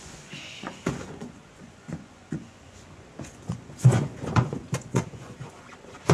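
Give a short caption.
Irregular knocks, bumps and scrapes of a ramp being lifted and shifted about on a wooden deck, mixed with camera handling noise.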